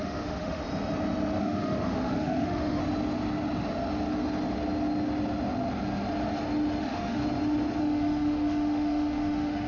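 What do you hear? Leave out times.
A RegioJet class 162 electric locomotive pulling out slowly at departure and passing close by. It gives a steady electric hum with a few high whining tones over the rumble of the wheels on the track.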